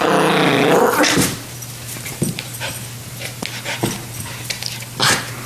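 Maltese puppy growling for about a second near the start, followed by a short sharp sound; a few light knocks and rustles follow as it plays with a toy.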